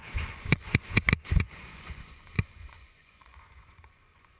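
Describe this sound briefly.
Snowboard sliding and scraping over rough spring snow, a steady rushing noise broken by sharp clacks and knocks as the board chatters over bumps.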